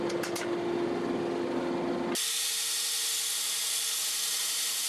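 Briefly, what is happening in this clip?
Hydraulic forging press running with a steady electric hum while it squeezes a hot Damascus billet.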